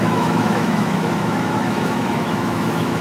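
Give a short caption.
Steady low hum of an idling engine over city street noise.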